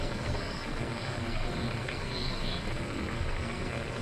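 Vegetable stew in broth simmering in a non-stick frying pan: a steady bubbling hiss with a few brief high-pitched squeaks.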